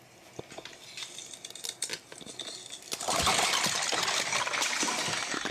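Ice being handled close to a microphone: scattered light clinks and clicks, then about three seconds in a loud, dense crackling of ice starts.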